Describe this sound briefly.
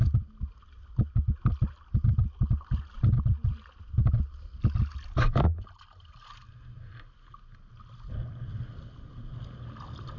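Wading through ankle-deep sea water over sand: irregular splashing and sloshing, mixed with wind buffeting the microphone.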